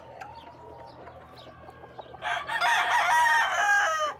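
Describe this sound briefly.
Sweater-bloodline gamefowl roosters crowing.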